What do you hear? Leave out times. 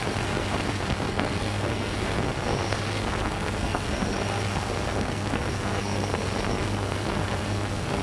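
Quadcopter drone's propellers and motors buzzing steadily, picked up close on the drone's own microphone, with a thin high whine over a deep hum.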